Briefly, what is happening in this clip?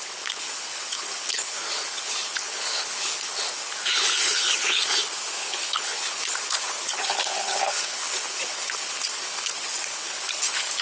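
Close-up eating sounds of noodles: slurping and chewing with many short wet clicks and smacks, and a few longer slurps.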